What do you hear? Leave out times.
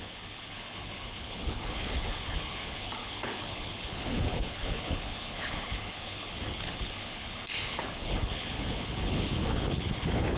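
Low, uneven rumbling background noise with a few faint taps and clicks as endive leaves are handled on a plastic cutting board and dropped into a small ceramic bowl.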